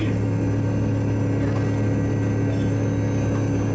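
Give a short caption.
MD-88's rear-mounted Pratt & Whitney JT8D-219 turbofan idling, heard from inside the cabin beside the engine: a loud, steady drone with a low hum and a few steady whining tones.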